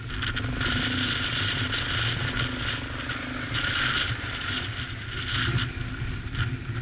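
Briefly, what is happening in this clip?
ATV engine running while the quad rides along at speed, with a steady noisy rush of tyre and wind noise that swells and dips.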